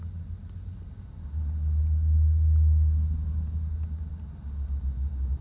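Young kitten purring while being stroked: a low rumble that grows louder about one and a half seconds in and goes on in even pulses near the end.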